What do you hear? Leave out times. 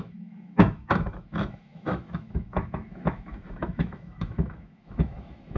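Irregular plastic clicks and knocks from a removed Volvo V70 dashboard cup holder housing being handled and worked on a stainless steel sink drainer, with a steady low hum underneath.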